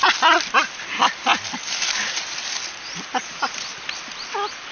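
Puppies whining and yelping: a quick run of short, high calls in the first second and a half, then a few fainter whimpers later.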